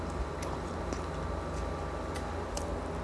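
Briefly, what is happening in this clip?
Close-miked chewing of roast pig's-head lechon: moist mouth sounds with scattered sharp little clicks, about nine in all, over a steady low hum.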